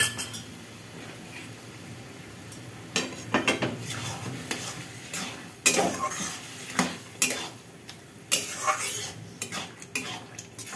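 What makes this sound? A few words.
spatula in pan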